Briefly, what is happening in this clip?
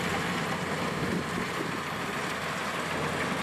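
Kubota DC105X combine harvester running while it cuts rice: a steady diesel engine drone with a few short knocks.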